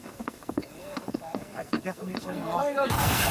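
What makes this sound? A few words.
handling noise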